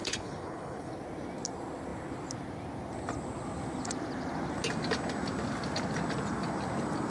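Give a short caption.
UTOPUS anchor-traction robot working its way up a loose-soil slope.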